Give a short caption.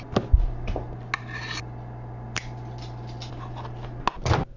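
Metal carving fork clinking and scraping against plates while slices of meatloaf and potatoes are served, with scattered knocks of dishware being moved and set down.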